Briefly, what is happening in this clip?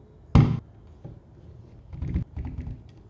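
Knocks and clunks of objects being handled and set down.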